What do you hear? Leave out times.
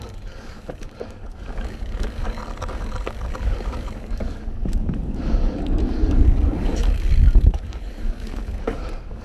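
Mountain bike rolling along a dirt singletrack trail.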